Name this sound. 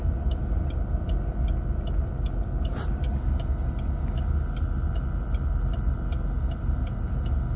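turn signal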